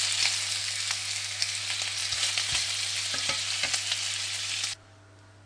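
Bacon rashers sizzling in hot oil in a nonstick frying pan, with a few short knocks as a wooden spatula moves them. The sizzling cuts off suddenly about four and a half seconds in.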